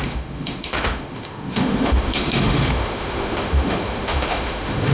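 Camera shutter firing twice, each shot a quick double click, over faint low room noise.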